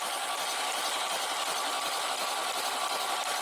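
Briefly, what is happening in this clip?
Starter motor cranking a VAZ 'classic' four-cylinder petrol engine with its spark plugs removed, a steady, even whir with no compression strokes to slow it.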